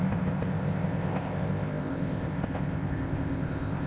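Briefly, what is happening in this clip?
1976 Kawasaki KZ's air-cooled inline-four engine pulling on the road, its note rising and falling with throttle and gear changes.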